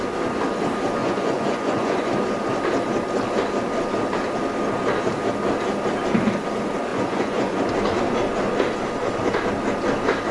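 Gear hobbing machine cutting gear teeth under a flood of cutting oil: a steady mechanical running noise with a faint clatter, which grows more uneven near the end, and a thin steady tone.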